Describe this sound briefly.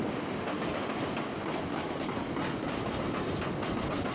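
SNCB Siemens Desiro electric multiple unit running through the station pointwork, its wheels clattering rapidly over rail joints and switches.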